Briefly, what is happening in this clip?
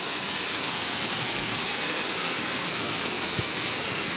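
Heavy hurricane rain falling steadily, an even hiss that does not let up.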